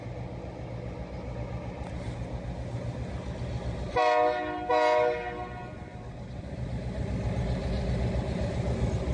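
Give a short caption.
Train horn sounding.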